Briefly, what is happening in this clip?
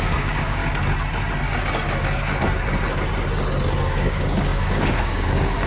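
Heavy diesel engine of earthmoving equipment running steadily, with a few short knocks and clanks on top.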